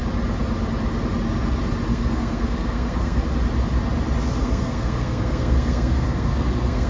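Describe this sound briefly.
Scania P410 truck's straight-six diesel engine running steadily at cruising speed, heard from inside the cab, with a constant low rumble from the truck rolling over the snowy road.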